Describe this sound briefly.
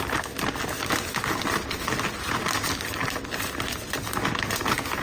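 Powdered sugar being measured into a measuring cup for frosting: faint, irregular crinkling and light scraping, many small rustles and clicks throughout.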